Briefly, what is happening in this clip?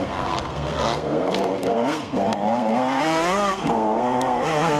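KTM 150 XC two-stroke dirt bike engine under hard riding, its pitch climbing and falling back over and over as the throttle is worked.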